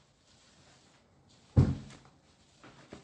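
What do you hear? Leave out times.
Spoons scraping and stirring in mixing bowls as shredded coconut is folded into a whipped egg-white and sugar mixture, with light rustling throughout. Several short knocks break in.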